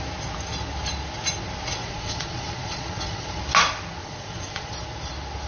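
Kitchen knife cutting winter melon on a plastic cutting board: faint scraping and small clicks as the blade works through the soft seedy centre, with one sharp knock of the blade on the board about three and a half seconds in.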